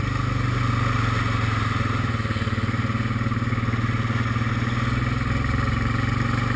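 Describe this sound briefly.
ATV (quad bike) engine running steadily at cruising speed, heard close from the rider's seat.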